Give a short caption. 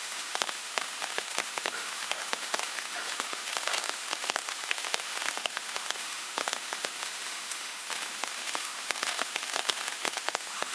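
Steady rain, with many separate drops ticking sharply on a hard surface close by.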